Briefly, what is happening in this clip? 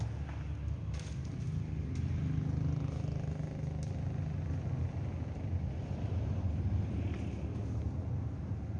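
Motor vehicle engines on a street: a steady low engine rumble that swells as cars pass close by. A few sharp clicks sound over it.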